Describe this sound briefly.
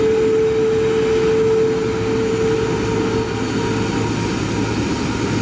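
Rolls-Royce Trent 700 turbofans of an Airbus A330 freighter running at taxi power.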